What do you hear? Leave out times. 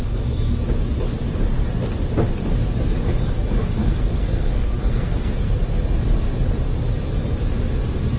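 Streetcar running along the track, heard from inside the car: a steady low rumble, with scattered clicks and knocks from the wheels on the rails.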